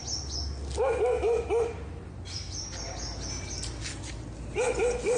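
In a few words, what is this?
dog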